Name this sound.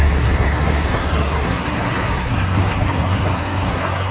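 wind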